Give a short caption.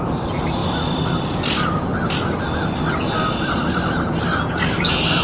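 Male red-winged blackbird calling.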